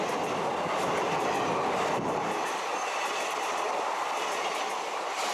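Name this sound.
train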